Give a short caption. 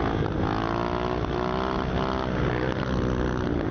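Motorcycle engines running in a large pack, the engine note repeatedly rising and falling as the bikes accelerate and ease off.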